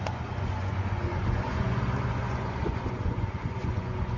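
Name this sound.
diesel engine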